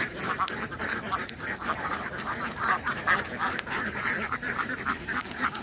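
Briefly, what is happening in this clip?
A large flock of domestic ducks quacking continuously, many calls overlapping into a steady din.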